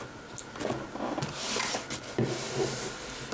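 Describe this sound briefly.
Hands handling a taped cardboard shipping box: scattered clicks, knocks and short rustles of cardboard, packing tape and paper.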